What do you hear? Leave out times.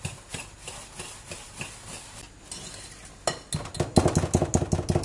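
Wire whisk beating ricotta, sugar and potato starch in a glass bowl, its wires clicking and scraping against the glass.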